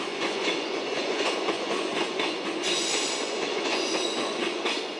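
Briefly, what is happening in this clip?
Container flatcars of a freight train rolling past: steady rumble and clatter of wheels over rail joints.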